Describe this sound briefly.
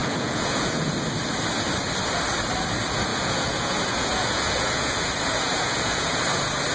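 Heavy rain pouring down steadily, a dense even hiss of rainfall with no break.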